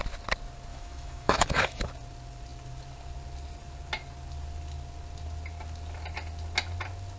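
Hand wrench working a fastener on a small engine mount: scattered metal clicks and clinks, with a quick cluster about one and a half seconds in, over a steady low hum.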